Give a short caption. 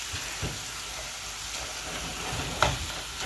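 Ground beef sizzling in a frying pan while a spatula stirs and scrapes it.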